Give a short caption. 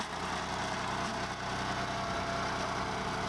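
The 13-horsepower Honda gas engine of a BCS 749 walk-behind tractor running at full throttle, driving a Berta 26-inch flail mower's spinning blade drum as it mows through old cornstalks and cowpea vines. The sound is steady.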